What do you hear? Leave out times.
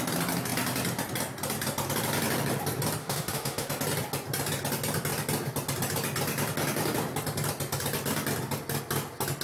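Harley-Davidson Panhead V-twin engine on a custom chopper running loud.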